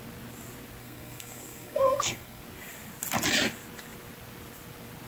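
Mostly near silence; about one and a half seconds in, a house cat gives one short, faint meow, and a second later there is a brief noisy rustle.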